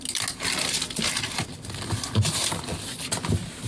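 Cardboard USPS Regional Rate shipping box being pressed shut and handled on a counter: irregular rustles, scrapes and light knocks of cardboard, with the box stuffed tight with clothing.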